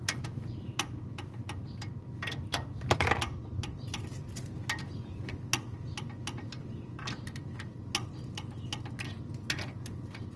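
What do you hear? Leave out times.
Ratchet of a torque wrench clicking in short irregular runs as the bolts of a new balancer shaft on a Toyota 2AZ-FE engine are tightened.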